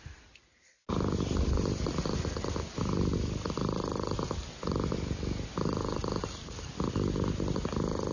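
A cat purring close up, in repeating breath cycles with short dips between them; it starts after a brief silence about half a second in.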